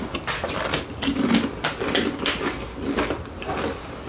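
Crunching as a Paqui One Chip Challenge tortilla chip is bitten and chewed: a quick run of sharp, irregular crunches that thins out after about three seconds.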